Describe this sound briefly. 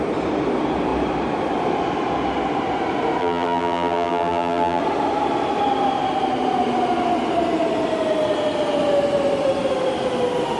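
Madrid Metro 9000-series train approaching through the tunnel and slowing into the station.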